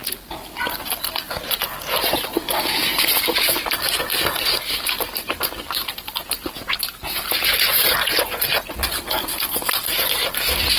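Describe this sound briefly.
Close-miked chewing of barbecued skewer food: a steady run of small crunches and mouth clicks.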